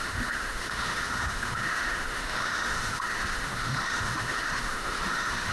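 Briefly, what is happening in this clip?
Double-bladed paddle strokes from an inflatable kayak: the blades dip and splash in the water with scattered clicks and knocks, over a steady hiss.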